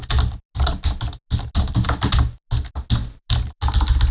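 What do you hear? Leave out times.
Rapid typing on a computer keyboard, the keystrokes coming in quick runs separated by brief pauses.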